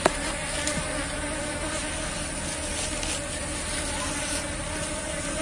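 Steady buzzing of many Asian honey bees (Apis cerana) around an opened hive. The colony is stirred up while its honeycomb is being cut out.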